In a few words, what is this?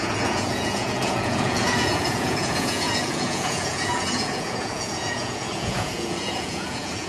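roller coaster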